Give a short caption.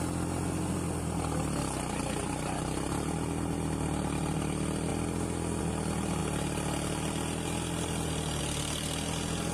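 Deutz-Fahr 70 hp tractor's diesel engine running steadily while pulling a heavy rotavator through wet mud. Its note wavers up and down as the load changes.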